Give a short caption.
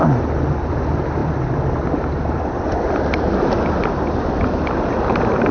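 Sea waves washing against shoreline rocks, with wind buffeting the microphone and scattered light clicks.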